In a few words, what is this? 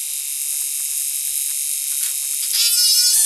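chainsaw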